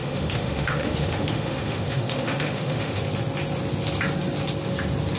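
Battered cauliflower pakoras deep-frying in hot oil in a wok: a steady sizzle with scattered pops and crackles.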